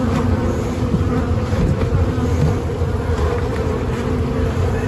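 A honeybee colony buzzing steadily, a massed hum of many bees around frames lifted from an open nucleus box. A few faint taps can be heard through it.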